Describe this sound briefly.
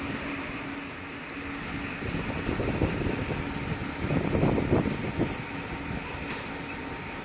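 Train pulling into a station behind the asynchronous-motor electric locomotive EU07A-001 and rolling slowly past: a steady running noise with a held hum.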